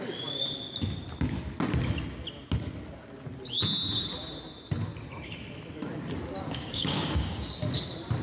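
Indoor volleyball play in a sports hall: sharp ball hits and bounces on the wooden floor, with players' voices echoing. A short, loud high whistle sounds about three and a half seconds in.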